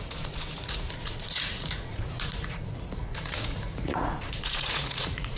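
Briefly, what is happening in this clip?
Trading-card packs being torn open and their wrappers crinkling in scattered bursts.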